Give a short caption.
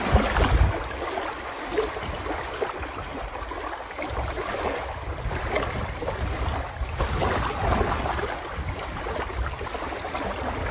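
Wind buffeting the microphone over choppy lake water, with small waves slapping and splashing.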